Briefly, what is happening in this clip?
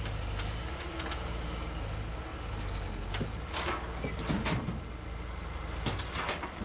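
Diesel engines of a Bobcat mini excavator and a Bobcat T190 compact track loader running steadily while they break up and move concrete driveway slabs, with repeated clanks and scrapes of steel buckets on concrete.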